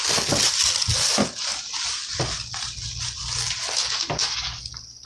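Rustling and knocking of a phone being handled and carried while walking, with a sharp click about four seconds in.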